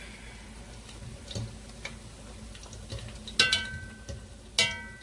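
Pholourie frying in hot oil with a faint crackle, and a metal fork clinking twice against the pot in the second half, each clink ringing briefly.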